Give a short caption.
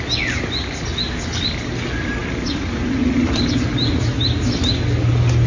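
Small birds chirping: many short, high calls that fall quickly in pitch.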